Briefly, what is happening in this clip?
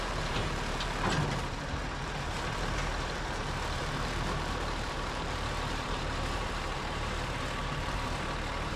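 Farm tractor engine running steadily at low speed, pulling another tractor off a trailer.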